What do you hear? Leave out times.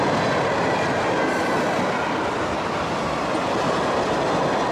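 A diesel-hauled CSX manifest freight train passing close by.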